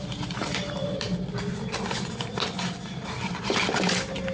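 Cardboard product box being handled and pulled open by hand: faint rustles and small scattered clicks, with one sharper click a little past halfway and a louder rustle near the end.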